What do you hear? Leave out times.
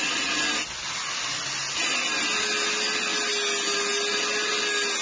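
Angle grinder with a thin cut-off disc cutting steel: a hissing grind over the motor's whine.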